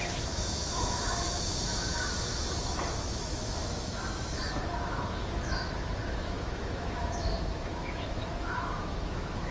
Under the railroad tracks, The train runs through, traffic sound, Dog and bird sounds, Cicada cry
Zoom h2n MS+XY
Taoyuan City, Taiwan, 4 August 2017, ~15:00